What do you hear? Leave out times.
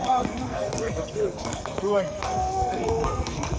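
Pickleball paddles striking a hard plastic ball: sharp pops at irregular intervals through the rallies, over background chatter.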